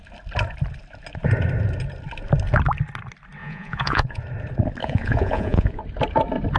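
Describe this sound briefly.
Sea water splashing and gurgling in uneven bursts, with scattered knocks, over a faint steady hum.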